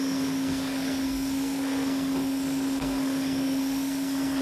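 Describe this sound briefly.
Hoover Constellation 867a canister vacuum cleaner running steadily while vacuuming carpet, its motor giving a constant hum with one strong tone.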